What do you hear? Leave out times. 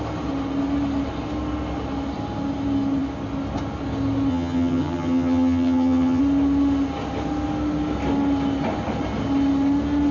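Volvo crawler excavator at work: its diesel engine and hydraulics run with a steady whining hum that shifts slightly in pitch and level as it digs and swings, with a few brief knocks from the bucket.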